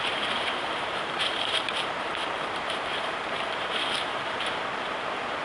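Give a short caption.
Steady hiss of a trail camera's built-in microphone picking up outdoor ambience.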